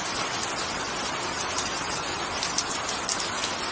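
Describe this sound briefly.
Steady rain falling: an even hiss with scattered sharp ticks of individual drops.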